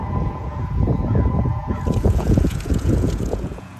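Wind buffeting the microphone: an uneven low rumble that grows louder about a second in and cuts off suddenly near the end.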